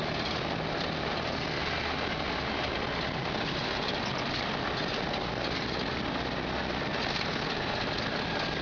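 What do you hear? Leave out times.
Off-road sand buggy driving over a rough dirt trail: the engine runs steadily under a constant rush of wind and road noise, its note shifting in pitch a few times.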